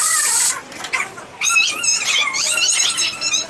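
A short, loud hiss about a second long, then a run of high-pitched wavering animal cries lasting about two seconds.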